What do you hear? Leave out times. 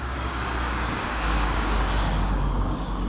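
Street traffic.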